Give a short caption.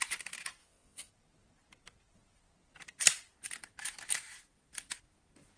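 Handling noise from a small diecast metal toy car turned over in the fingers.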